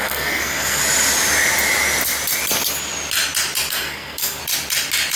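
Sharp fingernail clicks, about a dozen in quick irregular succession over the second half, from lice and nits being cracked between the nails while they are picked from oiled hair. Before them there is a soft hiss with a thin, high, whistle-like tone.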